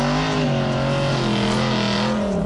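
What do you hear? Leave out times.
Rat-rod wrecker truck's engine revving hard under load as it climbs a steep sand hill, its tyres spinning in the loose sand.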